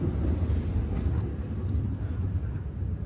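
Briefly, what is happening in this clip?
Electric commuter train rolling slowly alongside the platform: a steady low rumble with a few scattered sharp clicks of the wheels and running gear.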